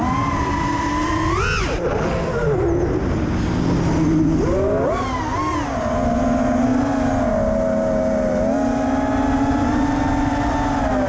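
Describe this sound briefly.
FPV racing quadcopter's four T-Motor F60 Pro II brushless motors and 5-inch three-blade propellers whining, the pitch rising and falling with the throttle.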